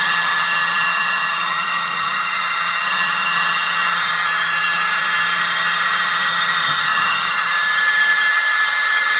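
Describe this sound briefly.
Small handheld electric mini blower running steadily: a high motor whine over a rush of air, blowing wet acrylic paint outward across the panel to open a bloom.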